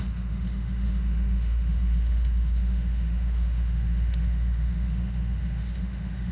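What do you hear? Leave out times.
Steady low wind rumble on the microphone, with faint soft hoofbeats of a horse trotting on a sand arena underneath.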